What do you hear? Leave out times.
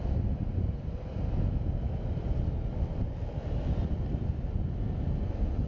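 Heavy wind buffeting on the action camera's microphone as a Bajaj Pulsar 200NS motorcycle rides at road speed, with the bike's single-cylinder engine running underneath.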